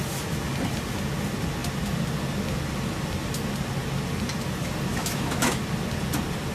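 Steady low hum, with a few faint clicks and scrapes about five to six seconds in.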